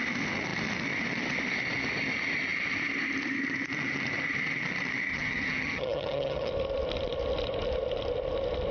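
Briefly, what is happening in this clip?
Wind rushing over an action camera's microphone on a fast bicycle descent, a loud steady rush with a constant whistling tone.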